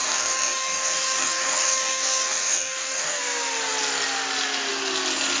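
Electric hoof-trimming grinder running at a steady whine, then switched off about three seconds in and winding down, its pitch falling steadily.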